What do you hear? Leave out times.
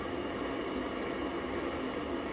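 Handheld butane torch hissing steadily as its flame reheats a solder joint on a brass pump tube.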